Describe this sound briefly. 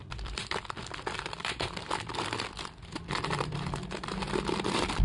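Thin clear plastic bakery bag crinkling as hands unwrap a hot dog bun.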